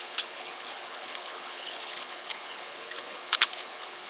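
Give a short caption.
Scattered light metallic clicks and clinks of hand-tightened AC line fittings and gauge hose couplers being handled and fitted, over a faint steady background hum.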